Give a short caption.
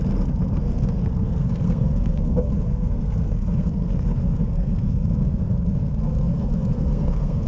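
Wind buffeting the microphone in a loud, steady rumble, with faint scattered rattles and clicks from a cyclocross bike riding over rough off-road ground.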